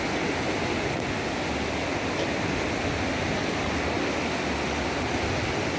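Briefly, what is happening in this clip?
Shallow river water rushing steadily over rocks and small rapids.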